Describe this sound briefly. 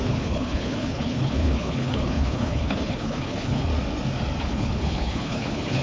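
Diesel engine of a Mahindra G75 motor grader running steadily under work, a loud low rumble.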